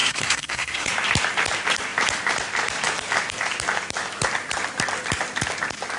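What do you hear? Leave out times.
Audience applause slowly dying down, with many sharp individual claps standing out as it thins.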